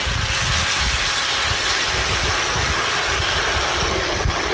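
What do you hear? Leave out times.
DYK 4-inch 750 W angle grinder running steadily at speed while held submerged in a bucket of water, its high whine mixed with the churning of the water.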